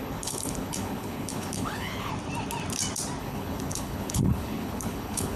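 Crisp shells of fried shrimp crackling and snapping in scattered clicks as they are peeled by hand, with one low knock about four seconds in.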